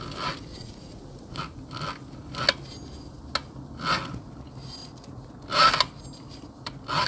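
Baotian BT125T-2 scooter's 125 cc engine being turned over by hand at the variator pulley, heard as a row of short, irregular scraping and rubbing sounds about a second apart. The engine has just been freed from seizing and now turns all the way round, working against compression.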